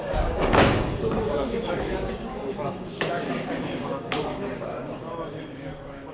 U Huberta, Český Těšín, Czech Republic - (-156) Busy restaurant u Huberta
Stereo recording of a busy restaurant: on the Czech side of Cieszyn, but full of polish people due to the film festival "Cinema on the Border".
Recorded with Zoom H2n